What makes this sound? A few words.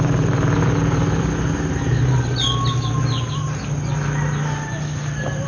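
birds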